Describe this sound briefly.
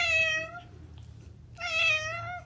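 Domestic cat meowing repeatedly.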